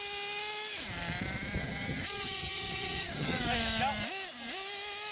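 Radio-controlled truck's motor running at high revs with a buzzy, steady pitch. It falls off about a second in, climbs back after two seconds, drops again past three seconds and winds back up near the end as the throttle is eased and reapplied.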